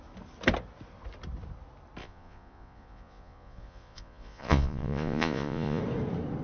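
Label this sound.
sliding door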